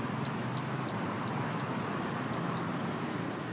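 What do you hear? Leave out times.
Steady street traffic noise.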